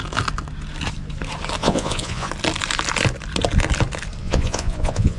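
Knife crunching and crackling through the head and bones of a hottentot sea bream being butterflied, a run of irregular cracks and scrapes.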